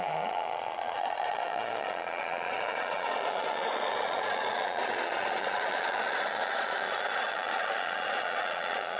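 Simulated diesel engine running from the sound module of a 1:14-scale-style RC Volvo L250G wheel loader, steady, along with the model's drive and hydraulics as it reverses and lowers its bucket.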